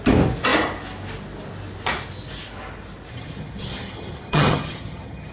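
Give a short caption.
Clamshell sublimation heat press being worked by hand: a series of clunks, knocks and rustles as printed fabric and transfer paper are handled and the press lid is brought down and opened.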